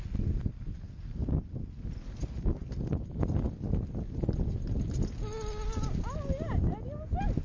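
Mountain bike rattling and rumbling down a rough dirt trail, with wind buffeting a helmet-mounted camera. About five and a half seconds in, a wavering high-pitched tone slides up and down over it for about two seconds.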